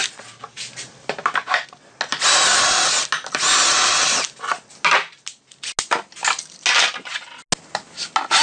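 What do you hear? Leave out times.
A melamine chipboard panel is handled and a metal drilling jig is clamped onto it, with scattered clacks and knocks.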